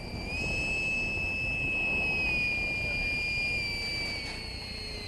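Electric ducted fan (68 mm Leopard EDF) of a radio-controlled L-39 jet giving a steady high-pitched whine. The whine swells and rises slightly about half a second in, then falls in pitch and fades near the end.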